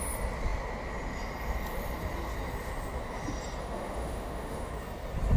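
N700-series Shinkansen bullet train passing at a distance: a steady rushing rumble with a faint high whine, and a louder low rumble about five seconds in.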